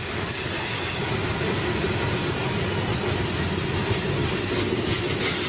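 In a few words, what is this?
freight train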